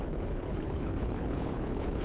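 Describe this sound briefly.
Space Shuttle launch: the main engines and solid rocket boosters at ignition and liftoff, a loud, steady roar.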